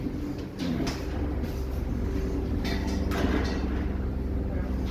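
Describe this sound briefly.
A fishing boat's engine running with a steady low hum.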